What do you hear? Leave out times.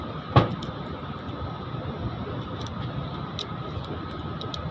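Small handling noises from aircon wiring being worked by hand.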